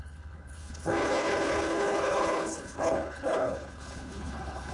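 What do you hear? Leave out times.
Freight train coming through a grade crossing. A low rumble builds.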